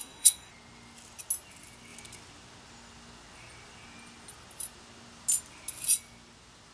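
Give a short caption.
Thin stainless steel grill rods clicking and clinking against a steel tube as they are slid into its holes and set into slits.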